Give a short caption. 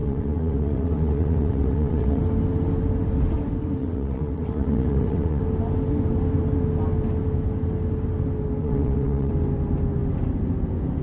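Hyundai New Super Aerocity bus's D6HC H-engine, a Euro 6 straight-six diesel, running, heard from inside the passenger cabin: a steady low drone with a thin whine that slowly rises and falls in pitch.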